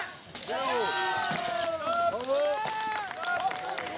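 Several voices shouting and calling over one another during an armoured fight, with light metallic clinks and knocks of steel plate armour and weapons, more of them near the end.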